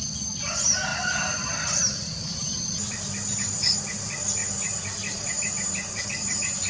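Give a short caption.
Rural ambience of insects chirping, with a steady, evenly pulsing high-pitched chirp throughout.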